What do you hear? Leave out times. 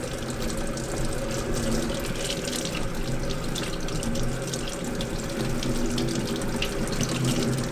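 Tap water running steadily and splashing over a gloved hand held in the stream, with a faint low hum underneath.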